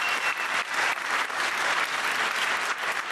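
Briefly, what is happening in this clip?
Audience applauding: a dense, steady clatter of many hands clapping in a hall.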